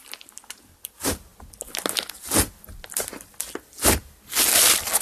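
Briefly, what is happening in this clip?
Hands squeezing, folding and pressing thick burgundy makeup slime, making sticky crackling pops and squishes.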